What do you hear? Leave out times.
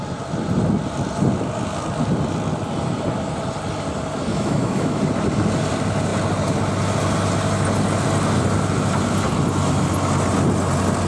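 Alan Keef four-wheel diesel-hydraulic narrow-gauge locomotive running past with its coaches: a steady low engine drone that builds as the train nears and passes.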